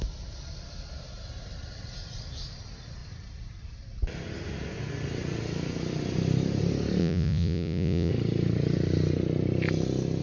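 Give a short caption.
A 250 cc ATV engine running with a steady low rumble.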